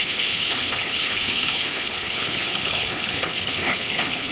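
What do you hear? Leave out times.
Food frying in a pan on the stove, a steady sizzle.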